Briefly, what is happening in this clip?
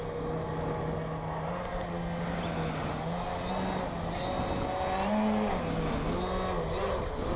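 Radio-controlled aerobatic airplane's motor and propeller droning as it hangs nose-up in a hover. The pitch rises and falls with the throttle.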